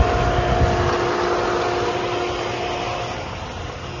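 Pool pump motor running at the equipment pad with a steady mechanical hum over a low rumble, growing fainter toward the end. A couple of brief knocks come right at the start.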